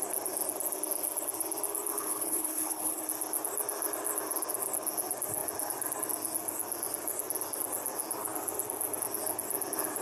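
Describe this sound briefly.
High-pitched insect chirping in fast, steady pulses, over a steady faint background rumble.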